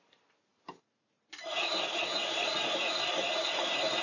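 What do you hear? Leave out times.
Old sliding-spindle bench lathe running in repeated thread-cutting passes, the tool bit scraping a thread into a spinning wooden cylinder with a steady whine from the machine.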